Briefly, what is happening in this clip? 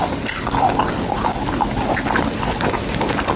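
Crisp crackling and crunching as thin sheets of dried gamtae seaweed are torn and bitten.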